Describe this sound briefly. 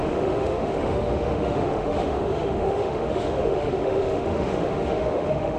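Metrowagonmash metro train running at speed in a tunnel, heard from inside the car: a steady loud rumble of wheels on rails with a faint wavering whine.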